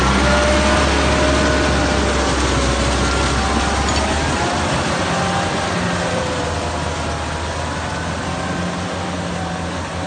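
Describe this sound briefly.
Kubota M6040SU tractor's diesel engine running under load while pulling a rotary tiller through rice-paddy mud, its pitch wavering up and down as the load changes.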